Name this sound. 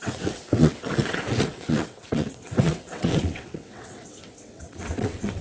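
saddle pad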